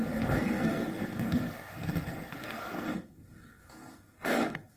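Small model saddle-tank locomotive running along the track, its motor and wheels making a steady rattling whirr that stops abruptly about three seconds in. About a second later comes a single sharp, loud knock.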